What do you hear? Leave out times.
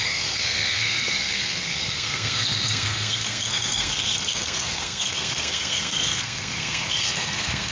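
Model diesel locomotives running laps on the layout track, giving a steady whirring hiss of small electric motors and wheels on rails.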